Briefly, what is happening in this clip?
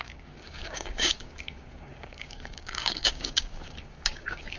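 Raw tiger prawn being peeled by hand close to the microphone: the shell and head crackle and snap in short irregular bursts.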